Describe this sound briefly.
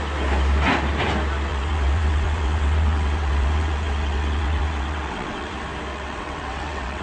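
Hitachi wheeled excavator's diesel engine running under load, its deep rumble rising and easing as the arm works.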